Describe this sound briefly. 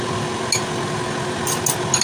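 Scattered light clicks and clinks of kitchen utensils against a metal baking tray as marinated beef steaks are laid on it.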